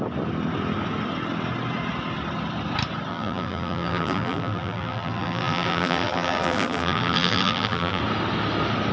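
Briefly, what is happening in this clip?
Motorcycle riding along a road: a steady engine drone with a high whine over it, and wind rushing on the microphone.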